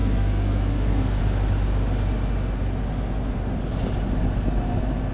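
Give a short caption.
Steady low rumble of city street traffic, with a transit bus's diesel engine running as it moves off slowly.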